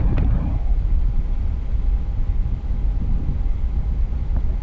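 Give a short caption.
Riding noise from a bicycle on asphalt: wind on the microphone and a steady low road rumble.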